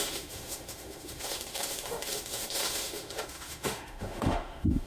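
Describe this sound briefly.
Sealed trading-card pack wrappers crinkling and rustling as the packs are handled.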